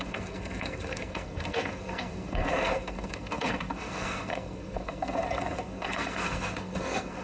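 Double-sided tape being run off a handheld Scotch tape dispenser along the edge of a sheet of paper: several short strokes of tape unrolling, with small clicks and paper handling between them.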